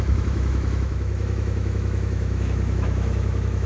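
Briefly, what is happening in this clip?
Farm tractor engine running steadily as its front loader works, with a few sharp knocks.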